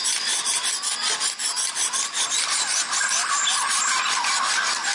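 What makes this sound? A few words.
knife sharpener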